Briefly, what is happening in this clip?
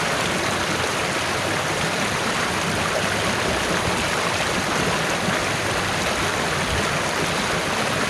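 Water of a small ditch rushing and rippling steadily over its shallow bed.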